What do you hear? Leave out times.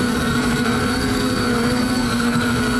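A TBS Discovery quadcopter's NTM brushless motors and propellers running steadily in flight, heard from on board.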